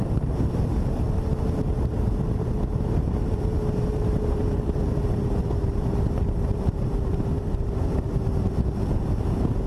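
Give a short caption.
Bass boat's outboard motor running steadily under way, with wind buffeting the microphone.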